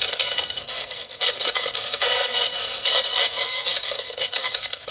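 Nanocom Coffin Edition spirit radio sweeping through stations: choppy radio static with built-in reverb, broken into short slices as the sweep jumps, with a brief dip a little over a second in.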